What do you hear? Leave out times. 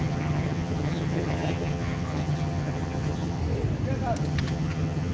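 Outdoor street ambience: people talking in the background over a steady low rumble of traffic.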